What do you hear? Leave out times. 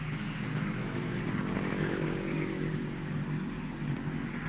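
A motor vehicle engine runs steadily.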